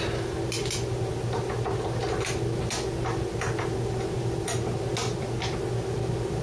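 Light metallic clicks and taps, about a dozen at uneven spacing, as M8 socket-head bolts are picked up and turned into a Y-axis ball-screw motor mount with a hex key. The clicks stop about a second before the end.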